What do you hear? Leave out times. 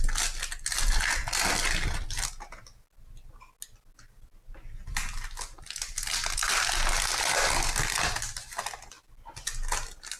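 Foil wrappers of 2020 Donruss Optic football card packs being torn open and crinkled by hand. The crackling comes in three bouts with short pauses between them.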